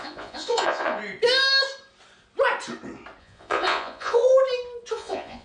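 Mostly voices talking and exclaiming, with a few light clinks of a metal spoon against crockery.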